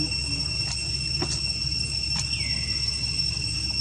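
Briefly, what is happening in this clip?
Insects giving a steady, high-pitched, unbroken trill over a low hum, with a few short falling chirps now and then.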